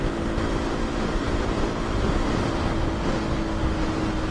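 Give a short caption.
Aprilia RS 125's single-cylinder four-stroke engine running steadily under way.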